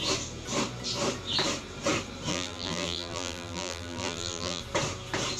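Coconut half scraped against a coconut grater (kagud), a steady run of rasping strokes about two a second as the white flesh is grated out.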